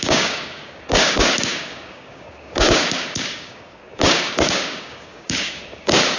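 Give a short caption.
Aerial consumer fireworks going off in rapid succession.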